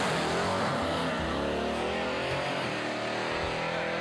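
Supercharged 6.2-litre Hellcat Hemi V8 in a 1968 Dodge Charger at full throttle, launching down a drag strip. Its pitch climbs, dips once about one and a half seconds in as it shifts up, then climbs again.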